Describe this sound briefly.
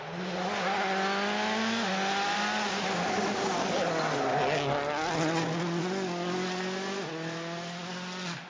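Rally car engines at full throttle, their pitch climbing and dropping again and again through gear changes and lifts.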